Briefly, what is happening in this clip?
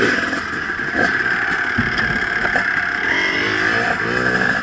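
Dirt bike engines running.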